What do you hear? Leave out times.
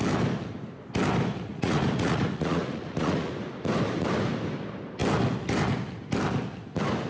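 Funke FC30-16-5 Blaublink-Brokat, a 16-shot, 30 mm consumer firework battery, firing.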